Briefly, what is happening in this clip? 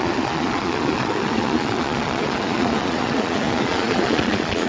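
Water rushing steadily down a small rocky waterfall.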